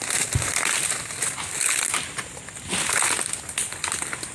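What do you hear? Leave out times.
Dry cut oil palm fronds crackling and crunching in irregular bursts as they are trodden and dragged over by a water buffalo hauling a wooden cart of palm fruit bunches.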